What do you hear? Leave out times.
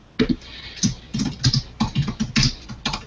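Typing on a computer keyboard.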